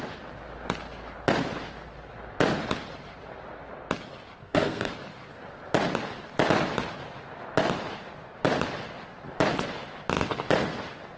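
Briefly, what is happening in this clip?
Mighty Hero 37-shot firework cake firing in quick succession.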